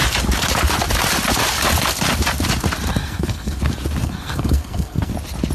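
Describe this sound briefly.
Hooves of several horses trotting and cantering over wet, muddy pasture: a quick, irregular run of thuds.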